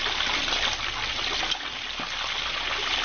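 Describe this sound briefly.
Pork knuckle deep-frying in a wok of hot oil: a steady sizzle of bubbling oil. A few sharp clicks come from the metal tongs against the wok as the pieces are turned.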